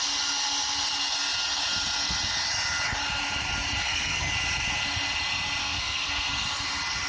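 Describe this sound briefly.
Small 40mm electric cooling fans on an RC truck's motor and ESC whirring steadily at speed, a high whine over a low hum. They are still running on the battery's balance lead after the run.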